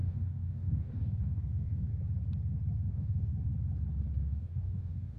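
Boat engine running with a steady low rumble as the snorkel boat gets underway; the deepest part of the rumble eases off near the end.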